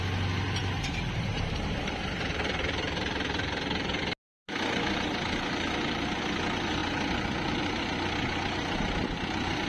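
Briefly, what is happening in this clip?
Mahindra Yuvo tractor's diesel engine running steadily under load as the tractor drives through a wet, muddy field.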